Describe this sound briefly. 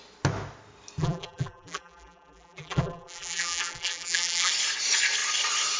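Aerosol parts cleaner sprayed through its straw into the power-valve housing of a Yamaha YZ250 two-stroke cylinder: a steady hiss.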